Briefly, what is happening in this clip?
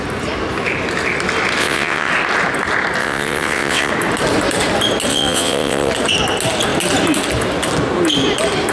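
Plastic table tennis ball clicking off bats and table over steady chatter in a large hall.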